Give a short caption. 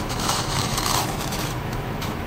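A bare 9 mm Olfa 60-degree snap-off cutter blade, held in the fingers, is drawn sideways into the edge of a sheet of A4 paper in scratchy rasping strokes.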